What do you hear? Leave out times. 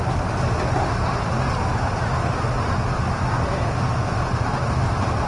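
Steady outdoor street ambience dominated by a low traffic rumble with general background noise.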